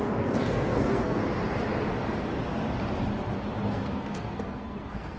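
Motor vehicle engine running steadily, growing a little quieter toward the end.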